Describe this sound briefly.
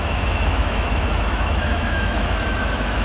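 Outdoor ambience.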